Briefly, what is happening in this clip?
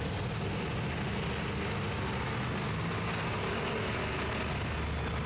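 Heavy road traffic: trucks and motorcycles passing close by over a steady low diesel engine rumble.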